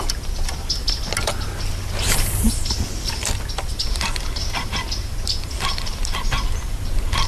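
Fishing reel being cranked as a lure is retrieved: faint, irregular mechanical clicks and ticks, with a brief swish about two and a half seconds in.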